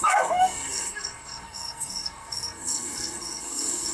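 A dog gives one short, sharp bark or yelp about a third of a second in, with a smaller yip right after. A run of faint, high chirps follows at about three a second for a couple of seconds.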